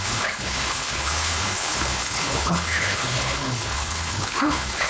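Thick, cheesy risotto sizzling in a hot flat pan as it is stirred with a ladle and a wooden spatula, a steady crackle with a few short louder stirs.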